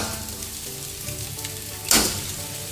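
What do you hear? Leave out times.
Metal spatula scraping and knocking against a metal wok while stir-frying egg and vegetables in sizzling oil, with many sharp strikes.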